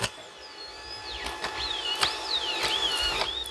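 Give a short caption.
Hydraulic Atlas humanoid robot running on grass: a steady mechanical whine with thuds of its feet striking the ground.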